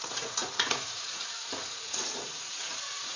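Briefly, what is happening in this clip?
Minced chicken sizzling in a metal pan while a wooden spatula stirs in freshly added spice powders, with repeated scrapes and knocks against the pan.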